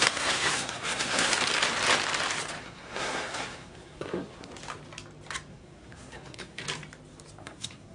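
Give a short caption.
Packaging being crinkled and handled as a mystery box is opened: scattered rustles and clicks.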